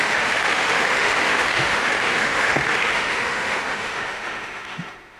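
Auditorium audience applauding: the clapping builds quickly, holds steady, then fades away near the end.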